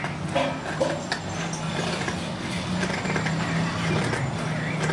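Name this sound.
engine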